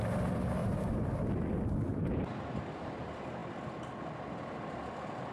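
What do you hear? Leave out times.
Fire engine's diesel running under way.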